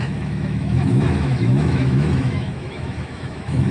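Drag-racing hatchback's engine revving at the start line, its pitch rising and falling. It drops back briefly about three seconds in, then climbs again near the end.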